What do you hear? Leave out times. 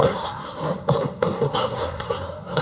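A red plastic kitchen container being handled and its lid worked open.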